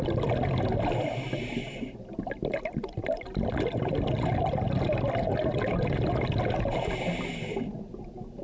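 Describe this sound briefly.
Scuba diver breathing underwater through a regulator.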